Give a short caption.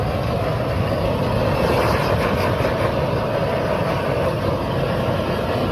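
Handheld gas blowtorch burning with a steady rushing hiss, its flame played over cheese-topped pizzas in clay cups.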